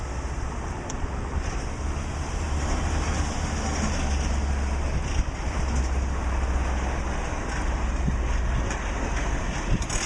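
Vintage electric tram rolling slowly over the rails with a steady low rumble, passing close by, with a few sharp clicks near the end.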